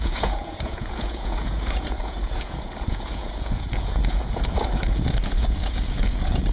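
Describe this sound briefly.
Mountain bike rolling fast down rough grassy singletrack: wind buffeting the bike-mounted camera's microphone over tyre rumble, with frequent short knocks and rattles from the bike over bumps.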